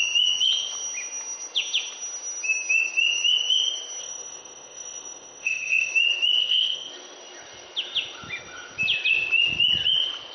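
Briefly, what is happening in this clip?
Square-tailed drongo-cuckoo (Surniculus lugubris) calling.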